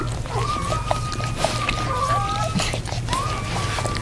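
Newborn Kuvasz puppy whining in two long, thin, high-pitched cries, the second starting about three seconds in, while nursing at the mother, with small wet clicks of suckling in between.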